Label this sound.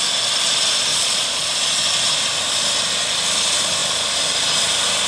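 helicopter engine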